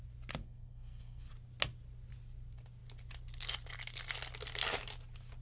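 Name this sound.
card pack wrapper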